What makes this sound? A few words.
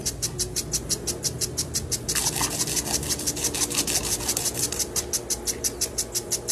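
sprinkler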